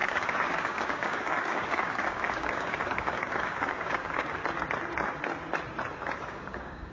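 Crowd applauding, dense clapping with a shout at the start, dying down about six and a half seconds in.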